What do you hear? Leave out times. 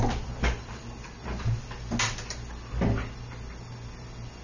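A few light knocks and clicks of handling as a headband is fitted into the hair.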